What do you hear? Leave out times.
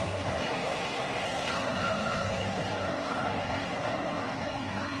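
Skid-steer loader's diesel engine running hard while the machine is manoeuvred, its pitch shifting a few times.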